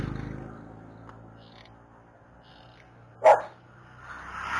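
A dog barks once, sharply, about three and a half seconds in, over a rushing noise that fades during the first second and swells again near the end.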